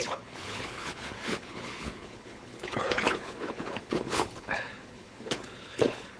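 Rustling and crinkling of a coated-fabric roll-top dry bag as it is unrolled and handled, with a few sharp clicks and knocks near the end as a cylindrical cardboard watch box is taken out and handled.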